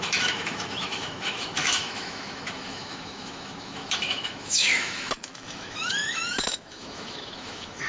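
Scattered light metallic clicks and clinks of hands working on a truck's steel side step and its mounting bracket, with one sharp click about six and a half seconds in. A bird calls briefly in the background twice, a falling whistle and then a few quick rising chirps.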